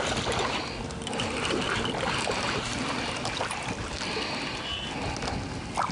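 Wind on the microphone and water lapping against the boat's hull, with scattered light clicks and knocks.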